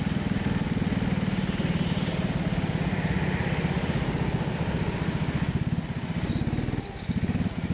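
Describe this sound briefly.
Go-kart engine running hard under the driver, a steady buzzing drone.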